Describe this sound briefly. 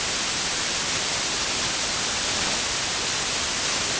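Loud, steady static hiss like white noise, strongest in the highs.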